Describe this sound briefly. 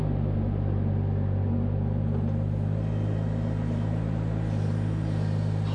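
Compact loader's engine running steadily under way, a low even hum.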